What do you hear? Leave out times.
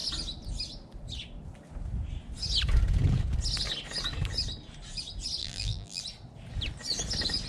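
Small birds at a feeder chirping in quick, short notes throughout, with wing flutters and low thumps close to the microphone.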